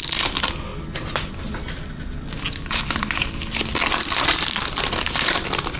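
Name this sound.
card pack wrapper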